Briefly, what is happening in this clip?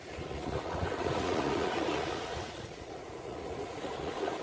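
Small sea waves breaking and washing up a sandy beach.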